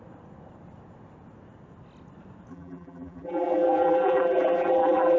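Locomotive air horn: after a few seconds of low background noise, a loud chord of several notes starts abruptly about three and a half seconds in and is held steady.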